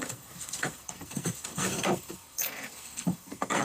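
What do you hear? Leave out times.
Wooden folding-chair parts being handled and fitted together on a wooden workbench: irregular clacks and knocks of wood on wood, with some rubbing and sliding between them.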